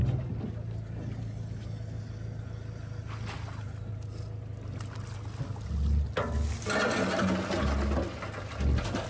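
Water splashing and streaming off a wire-mesh crawfish trap as it is hauled out of the swamp and lifted over the boat, starting about six and a half seconds in, over the steady low hum of the boat's idling outboard motor.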